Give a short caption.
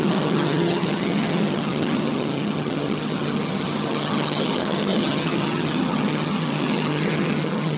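Busy street traffic noise, cars driving by close at hand, with voices nearby.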